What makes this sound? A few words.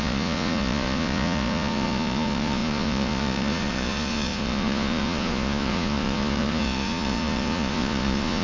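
CNC router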